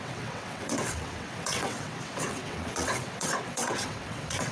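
A metal utensil clinking and scraping against the side of a metal saucepan as instant noodles and their seasoning are stirred: about eight irregular sharp clicks, some in quick pairs.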